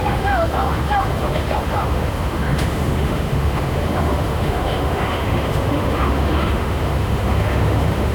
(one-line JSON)
{"title": "龍蝦洞, Hsiao Liouciou Island - On the coast", "date": "2014-11-01 15:48:00", "description": "On the coast, Birds singing, Sound of the wave\nZoom H2n MS+XY", "latitude": "22.34", "longitude": "120.39", "altitude": "6", "timezone": "Asia/Taipei"}